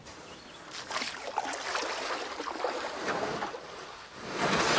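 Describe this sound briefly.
Water splashing and lapping around a canoe as it is paddled.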